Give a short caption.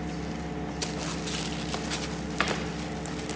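A backpack and its clear plastic packaging bag being handled, giving irregular rustling and crinkling with a few sharp clicks, over a steady low background hum.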